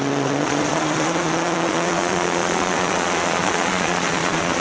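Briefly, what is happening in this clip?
Motorcycle engine running under way.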